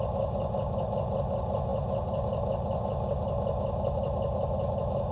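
HO-scale model locomotive's electric motor and gear drive running with a steady buzzing drone while straining against a long, heavy train that it can barely move.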